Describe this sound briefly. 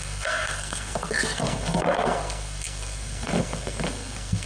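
Cardboard packaging rustling and scraping, with scattered light knocks, as a metal spray gun is lifted out of its box and laid on a table.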